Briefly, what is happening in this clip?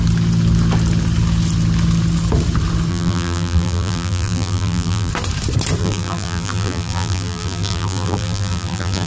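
Sausage and meat frying on a camp cooker, sizzling with a steady crackle of spattering fat.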